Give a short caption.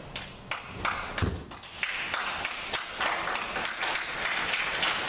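A few knocks.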